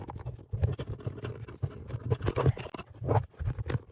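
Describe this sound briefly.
Hard plastic parts of a Lego Galidor TDN Module being handled and pulled apart: scattered clicks, knocks and scraping of plastic on plastic.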